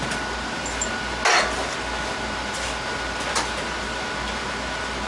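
Metal tools clinking and clanking in a toolbox while someone rummages off to the side: a sharp clank about a second in and a lighter one near the end, over a steady shop hum.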